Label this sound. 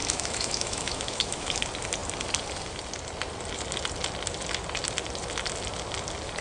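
wood fire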